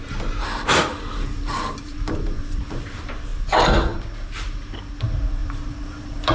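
Metal clunks and knocks from handling a valve-seat cutting machine's cutter head and pilot as it is moved from one valve seat to the next on the cylinder head. There are three sharper knocks, about a second in, near the middle and near the end, over a steady faint hum.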